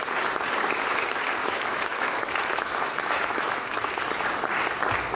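Audience applauding: steady clapping from a roomful of people.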